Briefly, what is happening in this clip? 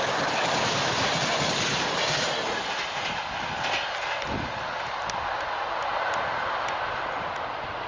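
EP07 electric locomotive sounding its horn.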